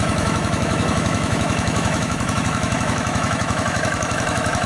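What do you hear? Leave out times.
Two-wheel hand tractor's diesel engine running steadily while tilling a flooded rice paddy.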